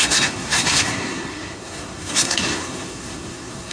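Paintbrush bristles dragging black acrylic paint across a gesso-primed plywood board: short, faint, scratchy strokes, several in the first second and a few more a little past two seconds.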